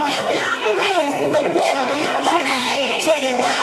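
Several people talking over one another in overlapping chatter.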